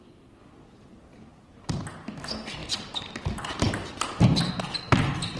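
Table tennis rally starting about one and a half seconds in: quick sharp clicks of the ball off the rubber bats and the table, mixed with heavier thuds and squeaks of the players' feet on the court floor.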